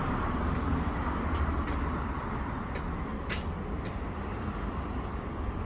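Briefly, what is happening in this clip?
City street traffic noise.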